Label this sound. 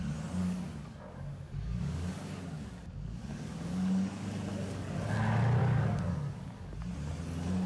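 diesel pickup engine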